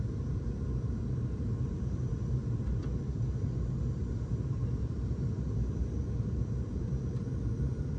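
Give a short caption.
Steady low rumble of airflow and engines inside the cabin of a Boeing 717-200 on approach, with faint steady whine tones from its rear-mounted Rolls-Royce BR715 turbofans.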